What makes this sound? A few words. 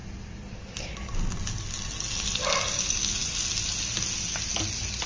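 butter sizzling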